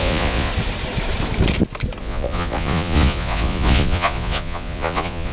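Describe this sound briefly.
Inside the cab of a 1997 Suzuki Sidekick in four-wheel-drive low on a rough dirt road: a quick, uneven clatter of knocks and rattles as the body jolts over the bumps, over a low engine drone.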